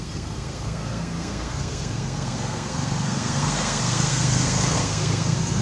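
Potter's wheel motor running, a steady low hum with hiss that grows louder about two and a half seconds in.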